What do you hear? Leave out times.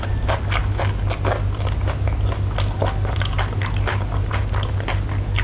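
Close-up eating sounds: fingers mixing and squishing milk-soaked rice on a steel plate, with chewing and small wet mouth clicks throughout, a few louder ones standing out. A steady low hum runs underneath.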